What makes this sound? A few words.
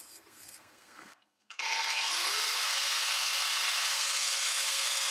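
angle grinder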